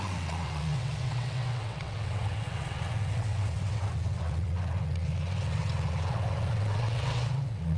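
A 1994 Chevrolet Blazer's engine revving hard as it spins its tyres through snow doing donuts. The revs ease briefly in the first two seconds, then are held high and steady, with one short dip near the end.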